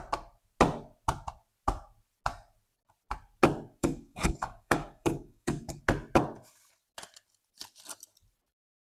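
Fingers tapping and knocking on a cardboard box and the small cardboard toy boxes in it: a quick, irregular run of knocks that stops about six seconds in, followed by a few faint clicks.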